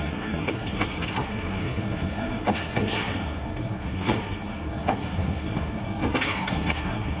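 Pakistan Railways passenger coaches rolling past as the train pulls out: a steady rumble of wheels on rail, with irregular sharp clacks as the wheels pass over rail joints.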